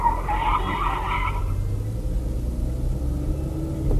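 Car tyres screeching under hard braking for about a second and a half, over a steady low rumble of the car and road.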